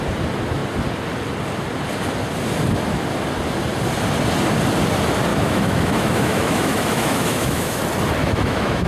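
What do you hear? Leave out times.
Heavy storm surf breaking and churning on the shore, with gusts of wind buffeting the microphone.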